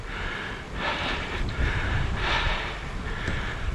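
A cyclist's heavy breathing while riding, about four breaths a second or so apart, over a steady low rumble of wind on the microphone and tyres on the road.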